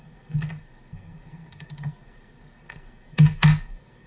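Computer keyboard typing: a few light, scattered keystrokes, then two louder key strikes close together near the end.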